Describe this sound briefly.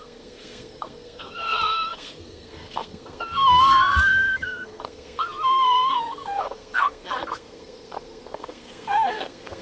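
Newborn Boston Terrier puppies crying: about half a dozen high, wavering squeals.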